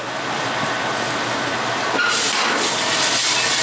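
Lemon and white-wine sauce sizzling quietly in a stainless-steel skillet; about two seconds in, a wire whisk starts stirring through the sauce, louder and uneven.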